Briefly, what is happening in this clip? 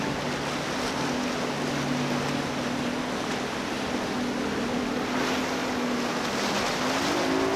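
Outboard motors of center-console fishing boats running at speed through choppy inlet water, their drone mixed with the rush of hull spray and wake.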